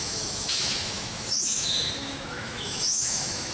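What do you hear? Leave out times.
Assorted aviary birds calling.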